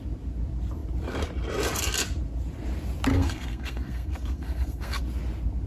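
Paper pages and card flaps of a handmade junk journal rustling quietly as they are turned and handled, with a short swish about one and a half seconds in and a soft knock past the middle.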